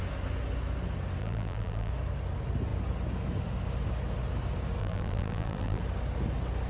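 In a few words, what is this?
backup alarm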